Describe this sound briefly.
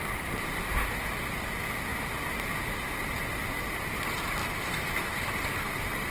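Rushing water of river rapids around a kayak.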